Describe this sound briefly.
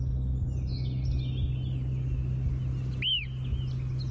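Small birds chirping and singing in a busy chorus.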